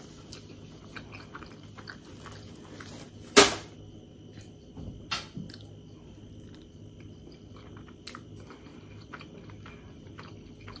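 Close-miked chewing and biting of steamed manty dumplings with sour cream: soft wet mouth sounds and small clicks. One sharp click stands out about three and a half seconds in, with a smaller one a second and a half later.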